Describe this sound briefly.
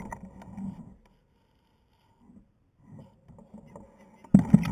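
Mountain bike clattering and knocking on a rocky trail, with sharp clicks and rattles.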